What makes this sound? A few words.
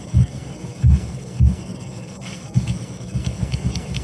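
thumps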